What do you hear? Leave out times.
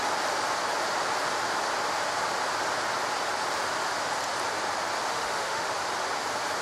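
Fiber laser cutting machine working on 10 mm carbon steel.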